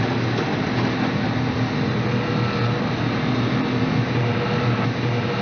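Heavy rail machinery running steadily: a dense, even mechanical noise with a low hum and a faint held tone.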